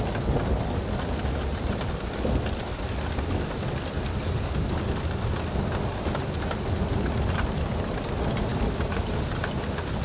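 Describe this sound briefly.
Thunderstorm.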